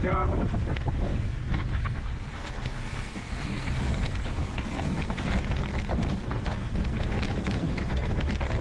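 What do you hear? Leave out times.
Wind rumbling on the microphone over the clatter of a mountain bike riding a rocky dirt trail, with many short knocks and rattles as the tyres hit rock and dirt.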